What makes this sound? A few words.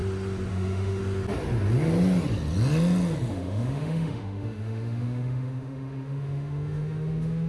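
race car engine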